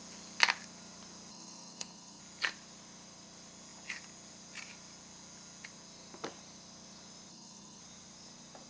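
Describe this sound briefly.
A steady, high-pitched chorus of crickets and other insects.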